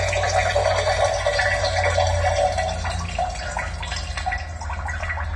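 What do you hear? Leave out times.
Toilet flushing.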